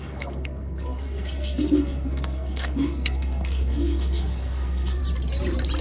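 Hands swishing and squeezing raw chicken livers in a shallow clay basin of water: splashing, dripping and trickling as pieces are lifted out and dropped back. There is a sharper splash near the end, over a steady low hum.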